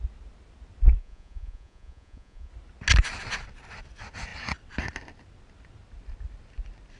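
Close scraping and rustling from a hiker moving about on sandstone, picked up by a body-worn camera: a low thump about a second in, then another thump followed by about two seconds of scraping strokes.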